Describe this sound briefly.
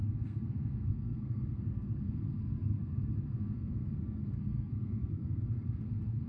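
Steady low rumble inside the cabin of a Boeing 777-300ER on approach with flaps extended: engine and airflow noise heard from a window seat behind the wing.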